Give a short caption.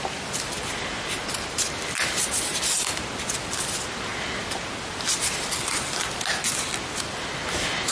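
Sheet of white origami paper crinkling and crackling in the hands as a paper crane is folded and shaped, with scattered sharp crackles.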